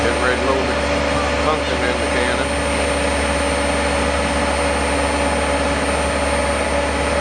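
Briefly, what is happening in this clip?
An engine on the fire-truck pumpkin cannon rig running at a steady speed, a constant low hum with a few held tones.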